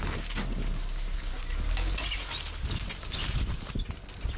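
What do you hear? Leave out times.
Renault Duster towing a covered box trailer over a rough, rutted forest dirt track: a steady low rumble with frequent knocks and rattles as the car and trailer bump along.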